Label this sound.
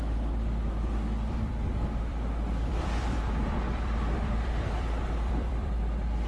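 wind and water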